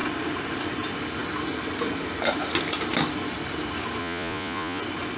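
Gas hob burner on a medium flame under a pan of rice and water, giving a steady hiss. A few light clicks come a little past halfway.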